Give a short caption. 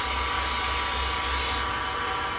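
CNC wood lathe running while turning a wooden blank: a steady motor and spindle whine with a hiss of cutting.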